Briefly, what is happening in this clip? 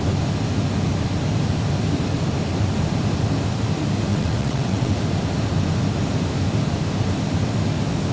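Steady cabin noise inside an Airbus airliner on approach: the even rushing of airflow and jet engines, with a low rumble underneath, heard from a window seat.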